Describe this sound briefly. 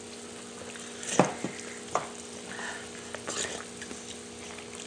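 Eating at the table: scattered sharp clicks of chopsticks and a spoon against bowls and the pan.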